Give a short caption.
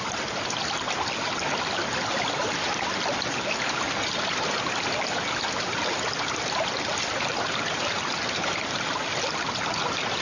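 A stream of running water flowing steadily, an unbroken trickling and rushing.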